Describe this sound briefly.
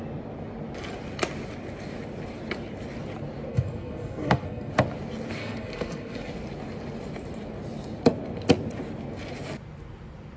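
Steady room hum with the rustle and handling of bags and gear on a wooden table, and a few sharp knocks and clicks as things are set down.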